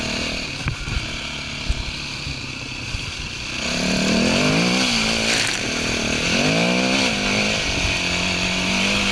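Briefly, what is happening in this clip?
Yamaha WR400F dirt bike's single-cylinder four-stroke engine being ridden, revving up and dropping back again and again as the throttle is worked through deep mud. A few sharp knocks from the bike over the ruts.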